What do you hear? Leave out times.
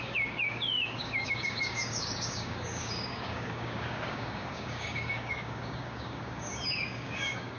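Several wild songbirds chirping and singing in a mixed chorus: short falling chirps, quick high trills and a few sharp rising-and-falling whistles, scattered throughout. A low steady hum runs underneath.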